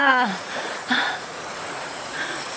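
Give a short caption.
A woman's high, wavering wailing cries, long drawn-out one after another.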